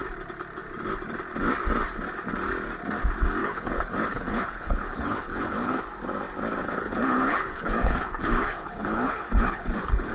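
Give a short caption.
Enduro dirt bike engine running and revving up and down while riding a rocky trail, with the bike clattering over stones and a few sharp thumps from bumps.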